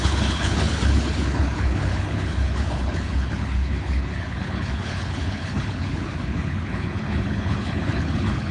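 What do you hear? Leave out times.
Covered hopper and tank cars of a long freight train rolling slowly past: a steady rumble of steel wheels on the rails, with clicks as the wheels cross the rail joints.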